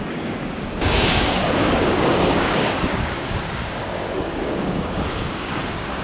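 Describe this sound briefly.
Ocean swell surging and breaking against coastal rocks.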